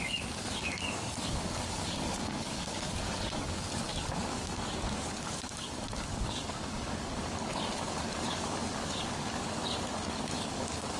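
Paper poster burning on a gas grill: a steady rushing hiss with a few sharp crackles, about three and a half and five and a half seconds in. Birds chirp over it in short, high, repeated calls.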